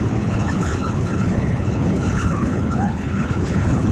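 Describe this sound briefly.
Spinning carnival ride running.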